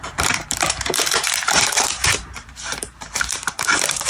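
Foil trading-card booster packs and the plastic blister packaging being handled: a run of short crinkles and rustles with brief pauses between them.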